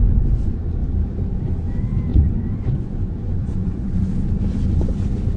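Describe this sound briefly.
Tata Altroz hatchback driving on a wet road, heard from inside the cabin: a steady low rumble of road and engine noise.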